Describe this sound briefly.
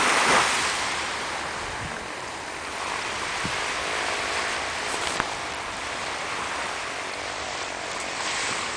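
Small sea waves breaking and washing onto a sandy beach.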